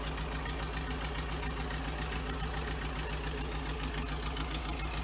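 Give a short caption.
Air-cooled 2.0-litre Porsche flat-four breathing through twin Weber 44 IDF carburettors with open velocity stacks, idling steadily with an even pulse.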